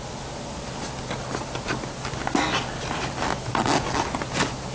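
Cardboard packaging of a greenhouse vent-operator kit being handled as the parts are taken out: faint rustling with a few sharp clicks and knocks, the loudest about two and a half seconds in.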